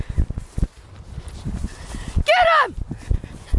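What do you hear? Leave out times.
Running footsteps on grass with jolting thuds and wind from a jostled handheld microphone.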